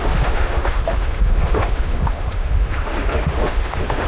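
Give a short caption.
River water splashing and trickling in many small, irregular splashes, over a steady low wind rumble on the microphone.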